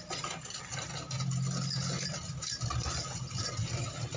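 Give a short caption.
Blue blouse cloth being unfolded, spread out and smoothed flat by hand, rustling with many small irregular crackles.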